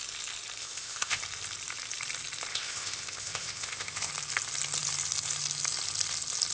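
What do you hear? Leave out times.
Small whole fish shallow-frying in hot oil, sizzling and crackling steadily with frequent sharp spits and pops.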